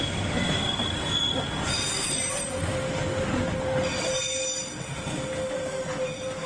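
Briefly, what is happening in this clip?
Diesel locomotive passing at the head of a container freight train.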